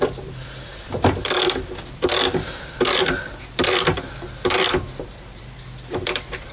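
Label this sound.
ratchet wrench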